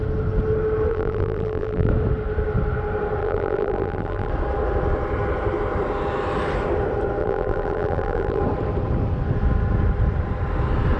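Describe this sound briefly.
Electric bike's motor whining steadily at cruising speed, over wind rushing across the microphone.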